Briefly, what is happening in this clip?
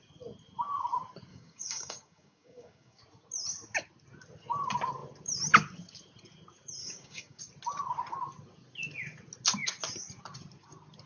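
Birds chirping faintly.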